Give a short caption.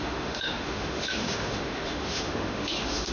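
Masala dosa being eaten by hand: wet chewing and lip smacks, with short crisp crackles now and then, a few times over the stretch.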